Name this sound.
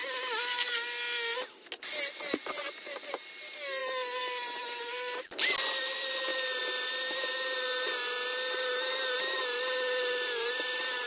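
angle grinder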